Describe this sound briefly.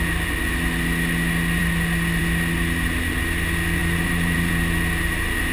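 Twin Pratt & Whitney PT6A turboprop engines and propellers of a DHC-6 Twin Otter droning steadily in cruise descent, heard inside the cockpit.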